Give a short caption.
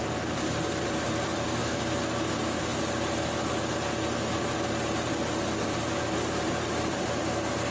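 Walter Helitronic Vision CNC tool grinder running its warm-up program: a steady mechanical hum and hiss with a few steady tones over it, unchanging throughout.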